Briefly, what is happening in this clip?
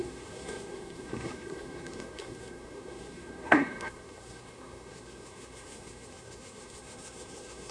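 Thick sauce being stirred in an enamelled cast-iron pot.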